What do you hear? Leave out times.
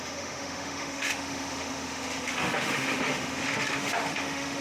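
JCB tracked excavator's diesel engine running steadily.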